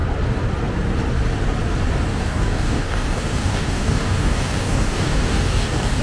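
City street ambience: a steady wash of road traffic noise with a low rumble, no single event standing out.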